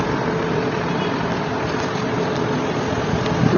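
Metal lathe running, a steady mechanical hum from the motor and drive, growing louder near the end as the workpiece is fed up to a threading die.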